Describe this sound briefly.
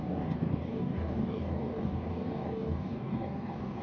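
Cummins ISL9 8.9-litre inline-six diesel of a 2012 NABI 40-foot transit bus running under way.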